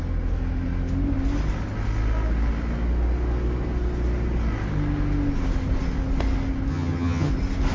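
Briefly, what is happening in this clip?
Alexander Dennis Enviro200 single-deck bus's diesel engine heard from inside the saloon while driving, a steady drone over road noise.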